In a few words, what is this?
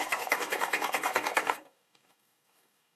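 hand saw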